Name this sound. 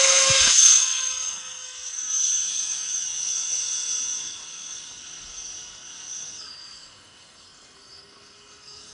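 RC jet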